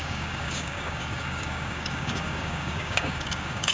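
A few light metallic clicks of a spanner against the rocker arms and valve gear of a Kubota M9000 diesel engine's opened cylinder head, spread over a steady low hum.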